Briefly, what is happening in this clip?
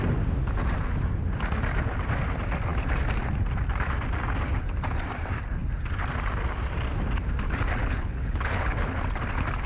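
Wind buffeting a clip-on microphone and the tyres of a downhill mountain bike rolling fast over a loose dirt and gravel trail, a steady loud rushing and rumble. It thins briefly a few times.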